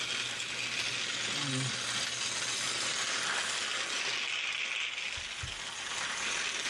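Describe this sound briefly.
Battery-powered TrackMaster toy train engine (Whiff) running, its small electric motor and plastic gears making a steady rattling buzz.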